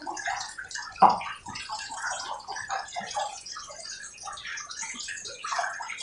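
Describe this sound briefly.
Cleaver slicing beef tongue on a round wooden chopping block: soft irregular cutting and scraping sounds, with three sharp knocks of the blade on the wood.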